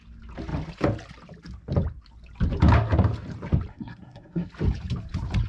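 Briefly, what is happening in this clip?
Water splashing and sloshing at the stern of a small boat as a wetsuited diver hauls himself out of the sea onto the swim platform and climbs aboard, with dripping water and several dull thumps against the hull.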